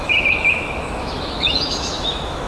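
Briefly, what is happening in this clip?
Several forest birds calling: high chirps and short falling trills in clusters over a steady low background noise.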